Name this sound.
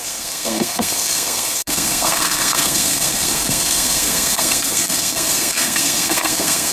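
bricklaying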